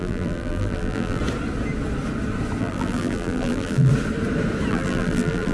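Night-market street ambience: a steady low rumble like idling engines, with a short, loud low buzz about three and a half seconds in.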